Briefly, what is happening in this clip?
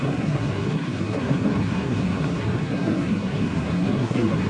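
Steady drone of road and wind noise from a vehicle pacing a moving train, mixed with the Southern Pacific diesel locomotive running alongside. A few faint, steady high whining tones sit above the low noise.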